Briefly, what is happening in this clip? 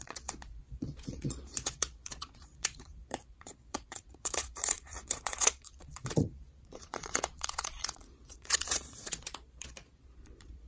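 A foil Yu-Gi-Oh! booster pack crinkling in the hands and being snipped open with scissors.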